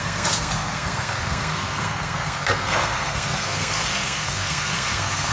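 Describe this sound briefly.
Water spinach, minced pork and fermented soybeans sizzling steadily as they are stir-fried in a metal wok, the greens turned and tossed with a wooden spatula. A few knocks and scrapes of the spatula against the pan come through.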